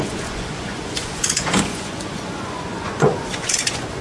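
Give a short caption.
Ratchet of a torque wrench clicking in short runs as cylinder head bolts are tightened.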